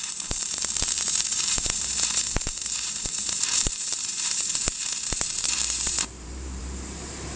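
Stick (arc) welding with a coated electrode rod on steel: a steady crackling sizzle from the arc with frequent sharp pops of spatter, cutting off suddenly about five and a half seconds in as the arc is broken.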